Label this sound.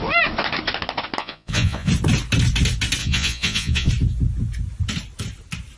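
cat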